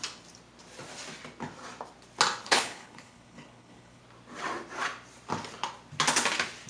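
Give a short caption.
Pencil scratching along paper as a pattern line is traced, with a wooden curve ruler and a plastic grid ruler sliding and being set down on the paper: intermittent rubbing and scratching with a few sharp taps.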